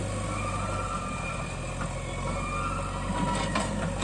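Diesel engine of a JCB 3DX backhoe loader running under work as its front bucket is lowered, with a higher wavering whine over the steady engine hum. A few sharp knocks come near the end.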